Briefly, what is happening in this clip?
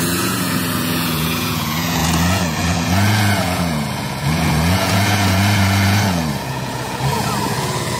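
LKT Turbo forestry skidder's turbocharged diesel engine working its front blade through earth.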